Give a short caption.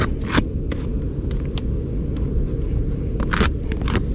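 Aluminium foil tape being peeled and pressed onto a leaking duct to seal it: a string of crinkling clicks and scrapes.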